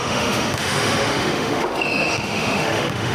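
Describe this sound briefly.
Basketball game on an indoor court: the ball thuds sharply on the floor several times at uneven spacing, and sneakers give short high squeaks against a constant background of hall noise.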